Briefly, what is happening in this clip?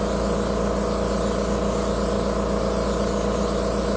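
Titan AirCoat air-assisted airless sprayer running with a steady motor hum.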